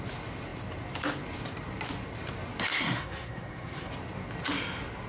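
Magic: The Gathering cards being flipped through by hand one at a time, giving a few short clicks and one louder card snap about two and a half seconds in.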